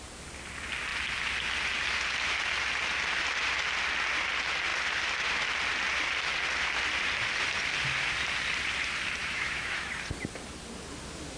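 Theatre audience applauding, swelling in about half a second in and dying away near the end, with a single sharp click shortly before it fades out.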